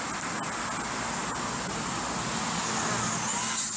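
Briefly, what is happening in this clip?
Steady road traffic with the low hum of passing vehicle engines.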